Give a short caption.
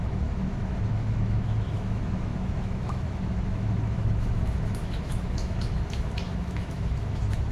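A steady low rumble.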